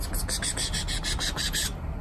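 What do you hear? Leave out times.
A person briefly hums or groans with a breathy exhale, breathes out again.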